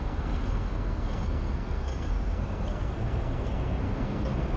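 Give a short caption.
Steady city road-traffic rumble beneath a flyover, deep and continuous.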